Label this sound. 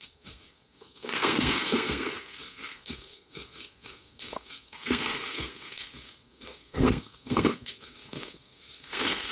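footsteps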